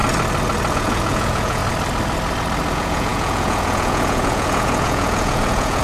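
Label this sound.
truck engine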